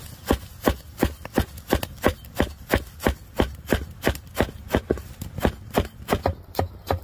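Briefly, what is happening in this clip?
Knife chopping fresh parsley.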